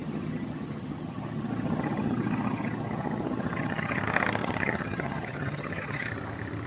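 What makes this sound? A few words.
engine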